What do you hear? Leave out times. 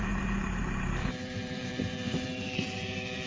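Tractor engine running with a deep rumble.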